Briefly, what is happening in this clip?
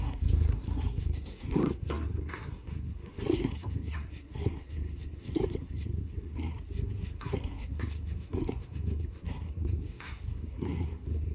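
Domestic cat purring continuously, very close to the microphone.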